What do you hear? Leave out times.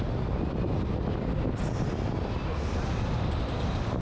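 Electric go-kart running on a track: a steady rumble and rushing noise with no pitched engine note.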